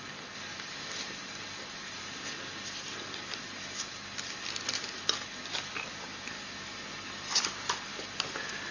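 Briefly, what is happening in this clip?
Paper filter sleeves and a fabric filter pouch rustling as square filters are handled and slid in and out.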